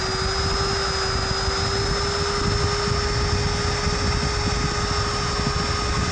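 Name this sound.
tungsten grinder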